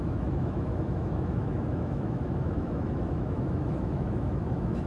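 Boeing 737 engines and airflow heard inside the passenger cabin in flight: a loud, steady, low drone.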